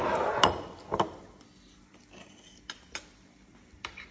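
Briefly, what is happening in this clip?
Tableware being handled: clinks of cutlery, plates and a glass honey jar.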